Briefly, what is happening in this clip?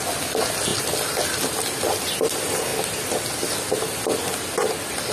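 Knife chopping herbs on a wooden cutting board: light, irregular knocks, at times several in quick succession.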